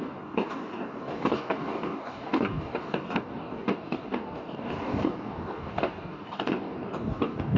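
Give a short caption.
Fireworks going off.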